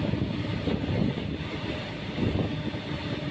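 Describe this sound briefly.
Long-haul freight train of empty open-top wagons rolling past below: a continuous loud rumble of wheels on the rails that swells and eases unevenly.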